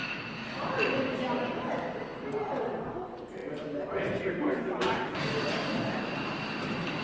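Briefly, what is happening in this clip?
Floor shuffleboard discs sliding over a wooden hall floor and clacking against other discs, several sharp knocks spread through.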